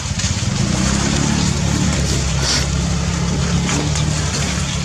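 A low, steady engine hum, as of a motor running in the background, with a short hiss about two and a half seconds in.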